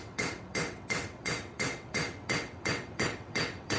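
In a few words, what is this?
hammer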